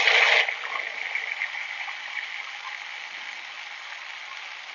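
Food processor motor running as it mixes egg yolks into a butter-and-sugar shortbread dough, switched off about half a second in. A faint hiss fades away after it stops.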